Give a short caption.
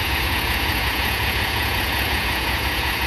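Moka 14 series diesel railcar running with its engine idling at a station.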